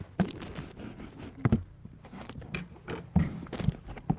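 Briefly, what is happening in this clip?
Cardboard carton being opened, with a few knocks and scrapes of the flaps.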